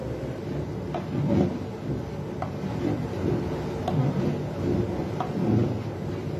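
A metal spoon stirring in a large metal cooking pot, with a few sharp knocks of metal on metal about a second apart, over a steady low rumble.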